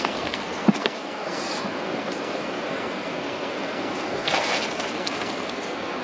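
Steady rush of river water flowing past a rocky bank, with a single short knock about half a second in and a brief louder swell of noise about four seconds in.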